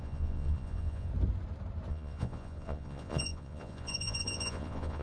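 Inside the cabin of a Hyundai HB20 1.6 automatic, a low engine and road rumble, then a single high beep about three seconds in, followed by a quick run of about six beeps as reverse gear is selected: the car's reversing warning.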